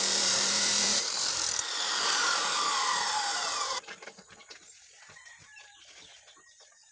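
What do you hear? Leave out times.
Electric abrasive chop saw cutting steel, its cut-off disc grinding through the metal with a loud, steady noise.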